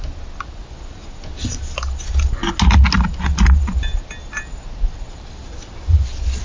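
Handling noise from a small two-stroke chainsaw being turned over by hand to repeat a spark test: light plastic clicks and rattles, with a couple of duller knocks a few seconds in.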